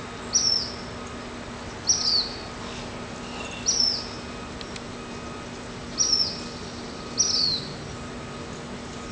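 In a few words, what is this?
bird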